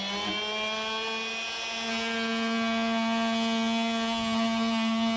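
Cordless oscillating multi-tool running steadily at a constant pitch, its blade cutting into rotten wood. The motor has just come up to speed and holds a steady buzz, getting a little louder after a couple of seconds.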